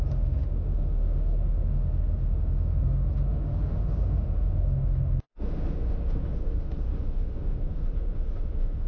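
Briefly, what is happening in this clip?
Steady low rumble of a coach bus's engine and road noise heard from inside the cabin, broken by three brief gaps where the footage is cut.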